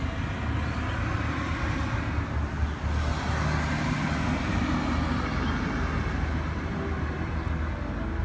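Outdoor road traffic: a steady low rumble with a passing vehicle that swells up in the middle and fades again.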